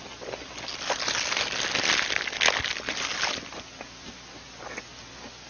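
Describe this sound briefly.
A few short crisp clicks.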